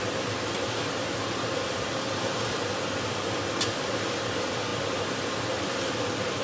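Chilli sambal frying in oil in a metal pan, a steady sizzling hiss under a faint constant hum, with one sharp clink of the spatula against the pan about three and a half seconds in.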